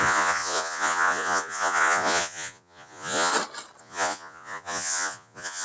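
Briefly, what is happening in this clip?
Paper sandwich wrapper crinkling and rustling as it is unfolded by hand.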